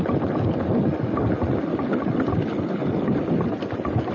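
Sunpeed Spark mountain bike riding fast over a rough dirt and gravel track: a steady rumble of tyres over stones, dotted with many small clicks and rattles from the bike, with wind on the chest-mounted camera's microphone.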